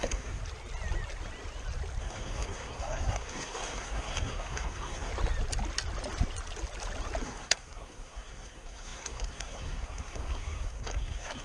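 Wind rumbling on the microphone and water lapping along a rocky lakeshore, with a few faint clicks and one sharper click about seven and a half seconds in.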